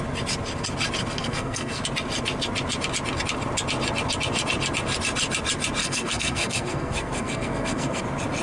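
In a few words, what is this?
file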